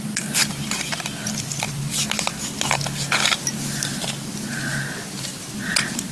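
Knife cutting into a shotgun shell's hull near its base: faint, irregular crunching and scraping clicks, with a couple of sharper ticks near the end.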